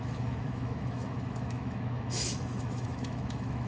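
Mustard seeds, urad dal, chana dal and cumin sizzling lightly in hot oil in a small pan, the tempering (popu) for a pachadi, stirred with a silicone spatula, with a few small pops and a brief louder burst about two and a half seconds in. A steady low hum runs underneath.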